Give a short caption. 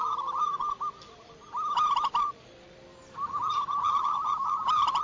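Zebra dove (perkutut) singing.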